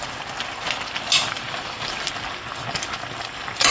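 Pot of doenjang soup with spinach boiling, a steady bubbling hiss, with two sharp clinks, one about a second in and one near the end, as a metal ladle goes into the pot.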